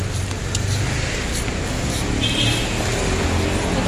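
Street traffic noise: a steady low rumble of road vehicles with a haze of street noise, and a brief high-pitched tone about halfway through.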